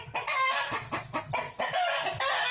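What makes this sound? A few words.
chicken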